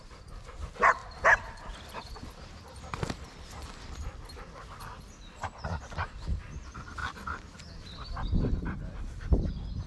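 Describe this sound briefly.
Dog panting.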